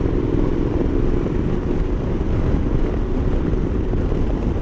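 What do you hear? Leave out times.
Motorcycle riding at road speed, heard from a camera mounted on the bike: the engine runs steadily under a constant rush of wind noise on the microphone, with no change in speed.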